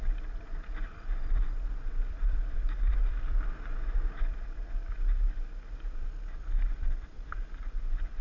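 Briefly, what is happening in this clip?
Mountain bike rolling fast down a dirt trail: steady rumble of tyres on packed dirt and gravel under heavy wind buffeting on the microphone, with a few short clicks and rattles.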